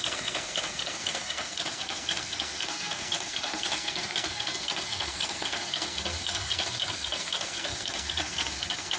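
Motor-driven Lego stair-climb coin spreader running: the electric motor whirs while the plastic lifting steps click and rattle in a rapid, steady patter.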